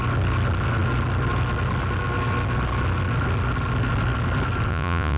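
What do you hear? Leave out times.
Quad bike (ATV) engine running at a steady, unchanging pace, heard from on board while riding, with a steady whine above the low engine note.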